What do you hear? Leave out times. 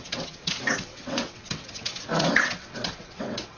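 Young presa canario puppies making small barks, growls and whimpers while they play, in short irregular bursts with brief scuffling clicks between them.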